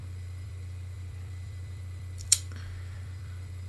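Steady low hum of room tone, with a single sharp click about two and a half seconds in.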